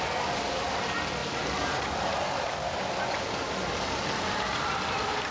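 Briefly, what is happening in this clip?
Several water jets from mounted fire-hose nozzles spraying and splashing against a building wall, a steady rushing spatter, with children and adults chattering around it.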